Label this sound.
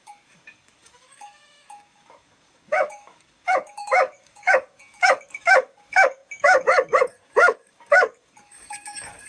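dog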